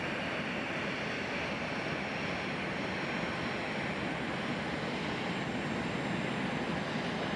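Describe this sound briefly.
Airbus A320-232's IAE V2500 jet engines running as the airliner rolls out along the runway after landing, a steady roar.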